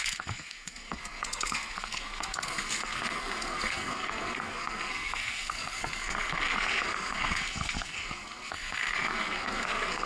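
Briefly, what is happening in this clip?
Mountain bike riding noise.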